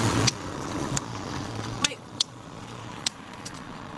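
Steady low hum of a vehicle engine that fades out after about three seconds, with five sharp clicks over it.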